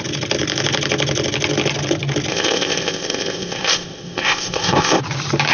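Metal scratcher tool scraping rapidly back and forth over a scratch-off circle on a laminated card, for about four seconds. It ends with a sharp tap and a few knocks.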